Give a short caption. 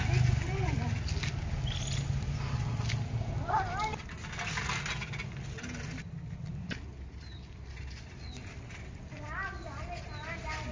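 Voices talking faintly outdoors over a low steady rumble.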